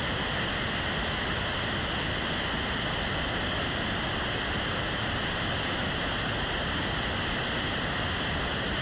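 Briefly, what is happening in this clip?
Whitewater rapids rushing over and around boulders: a loud, steady, unbroken rush of water.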